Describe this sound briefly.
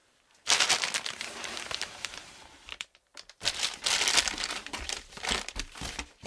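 Plastic mushroom grow bag crinkling and rustling in irregular bursts as it is handled.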